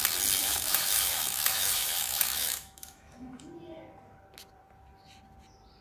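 Mechanism of a Yashica Mat 124G twin-lens reflex camera worked by hand: a dense ratcheting rattle for about three seconds that stops abruptly, then a few light clicks.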